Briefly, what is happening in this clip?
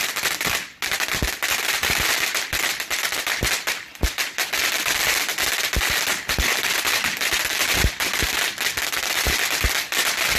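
Brothers Pure Fantasy fountain burning with a steady hiss of its spark spray.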